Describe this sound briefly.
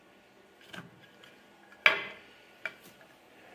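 A small hanging wooden sign being handled and flipped over on its post: scattered light wooden clicks and knocks with some rubbing.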